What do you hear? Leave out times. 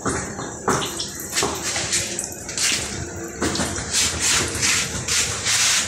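A stick broom sweeping a tiled floor.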